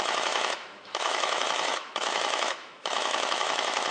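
Press cameras' shutters firing in rapid bursts: four runs of dense clicking, each under about a second long, with short pauses between them.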